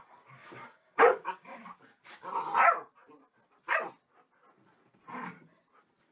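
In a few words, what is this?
dog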